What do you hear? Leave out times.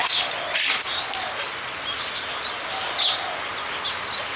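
Two Belgian Tervuren shepherds barking in rough play.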